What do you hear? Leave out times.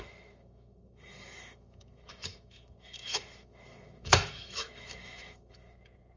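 Small kitchen knife chopping cucumber into small chunks on a cutting board: irregular sharp knocks of the blade through the cucumber onto the board.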